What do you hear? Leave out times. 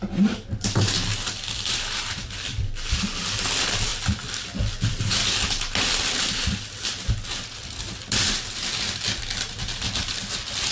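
Cardboard box and its packing being handled and opened.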